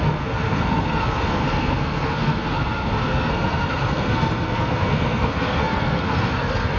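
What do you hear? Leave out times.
Freight train passing close by.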